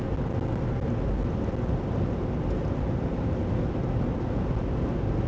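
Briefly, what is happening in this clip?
Steady road and engine noise inside a car driving at speed, picked up by a dashcam microphone.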